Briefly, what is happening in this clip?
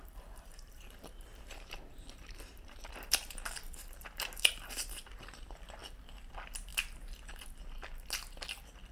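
Close-miked eating sounds: a person chewing and biting momos and Maggi noodles, a dense run of short, sharp mouth clicks and smacks with some crunching.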